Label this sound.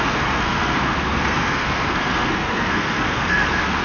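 traffic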